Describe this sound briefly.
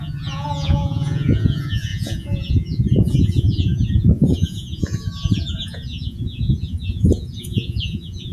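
Chickens clucking over a steady low rumble, with scattered knocks of knife work on wood.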